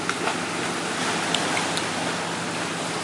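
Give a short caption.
Sea surf washing steadily on a rocky shore, with a few sharp crackles from a small wood fire burning under a pan.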